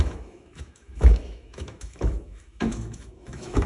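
Footsteps of a woman in flip-flops walking slowly down carpeted stairs: a dull thud about once a second, with lighter steps between.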